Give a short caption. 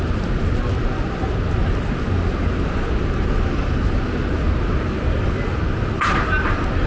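Rainy city street at night.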